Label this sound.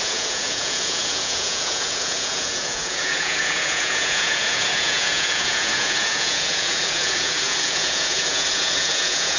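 running tap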